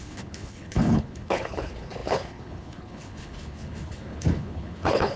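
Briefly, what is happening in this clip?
Aerosol spray-paint cans hissing in several short bursts, about six, as paint is sprayed onto poster board.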